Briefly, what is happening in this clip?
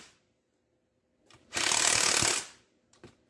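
Cordless impact driver hammering in the bolts that hold the tail housing on a Tremec TR3550 transmission.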